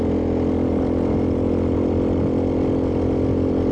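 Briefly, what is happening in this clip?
Honda Grom's 125 cc single-cylinder four-stroke engine running at a steady cruise, its exhaust loud, with the pitch holding even throughout.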